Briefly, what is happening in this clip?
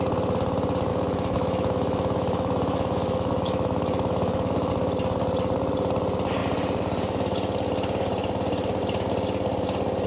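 Air compressor running steadily to feed a spray gun, its steady motor pitch holding throughout.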